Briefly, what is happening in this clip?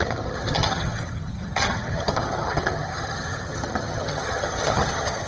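Skateboard rolling over skatepark concrete, its wheels making a steady rumble, with sharp clacks and knocks scattered throughout.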